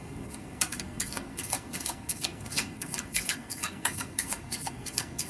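A deck of tarot cards being shuffled by hand: a quick, irregular run of soft card slaps and flicks, about four a second, starting about half a second in.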